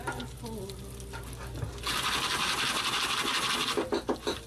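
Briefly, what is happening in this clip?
Jiffy Pop foil pan shaken back and forth on a gas stove's burner grate.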